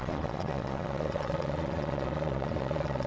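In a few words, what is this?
motorcycle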